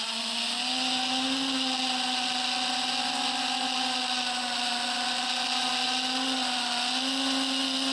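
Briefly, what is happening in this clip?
FPV quadcopter's brushless motors and propellers whining up close from the onboard camera, the pitch rising and falling with the throttle.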